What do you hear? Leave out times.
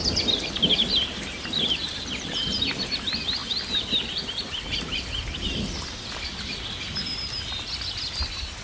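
Small songbirds singing in quick repeated chirps and trills.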